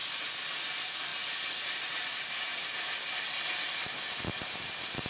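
Hand-held plasma cutter hissing steadily as its arc cuts through 8 mm steel plate, with a few low pops near the end.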